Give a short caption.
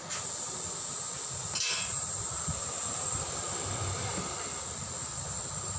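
Air hissing steadily through a tyre inner tube's valve, with a thin whistle over the hiss.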